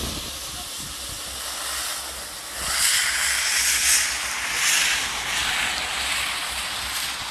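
Wind buffeting the microphone: a low rumble throughout, with a rushing hiss that swells in about two and a half seconds in and rises and falls.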